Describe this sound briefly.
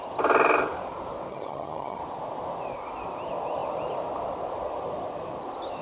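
Great spotted woodpecker drumming on a tree trunk.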